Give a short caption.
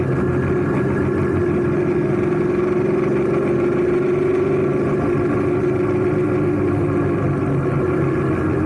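BMW F850GS parallel-twin engine running while the motorcycle cruises along a road.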